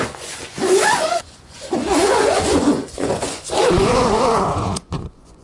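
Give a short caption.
Zipper on a fabric bedding storage box being pulled closed in several short rasping runs, after the fabric of the lid rustles as it is pressed down over a duvet.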